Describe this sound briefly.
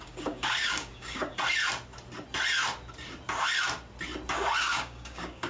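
A wooden barrel stave being pushed repeatedly along a cooper's long upside-down jointer plane, shaving its edge.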